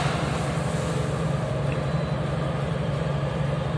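Steady low background hum with hiss, unchanging throughout.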